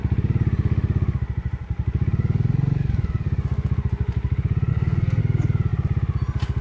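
Trials motorcycle engine running at a low, pulsing idle as the bike is walked over rough ground. About a second in it dips as if about to stall, then picks up again. A wavering whine rises and falls over the engine beat, and the title calls it an abnormal noise from the engine.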